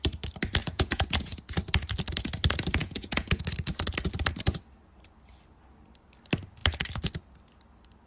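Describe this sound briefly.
Typing on a computer keyboard: fast runs of keystrokes with short breaks.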